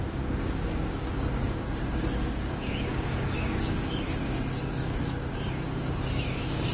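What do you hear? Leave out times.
Steady low electrical hum from a 50 kW DC fast charger delivering charge, with short bird chirps several times over it.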